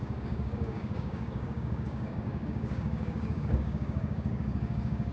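Street traffic: a motor vehicle engine running with a steady low hum, and a single knock about three and a half seconds in.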